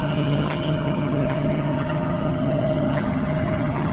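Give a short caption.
Heavy diesel engine running steadily at a constant speed, with a steady whine above the hum that swells and fades.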